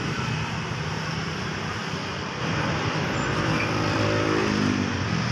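Motor vehicle engine noise with steady traffic hum. About two and a half seconds in, a louder engine comes up with a bending pitch, like a vehicle passing by.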